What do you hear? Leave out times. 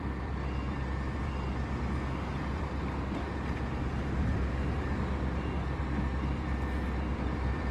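Scania diesel engine of a new Marcopolo G7 1800 DD double-decker coach running at low speed as the coach manoeuvres.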